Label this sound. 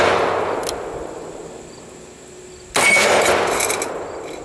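revolver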